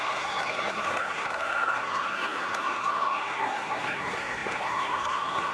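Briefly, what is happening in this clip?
Fight crowd cheering and shouting.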